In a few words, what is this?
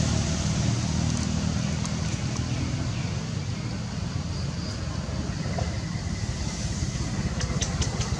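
rumble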